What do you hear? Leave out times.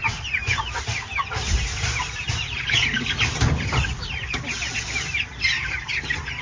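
A flock of chickens clucking without a break, many birds calling over one another. A few low thumps cut in.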